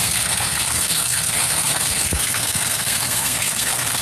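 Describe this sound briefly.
Rain pouring down in a thunderstorm, a steady dense hiss.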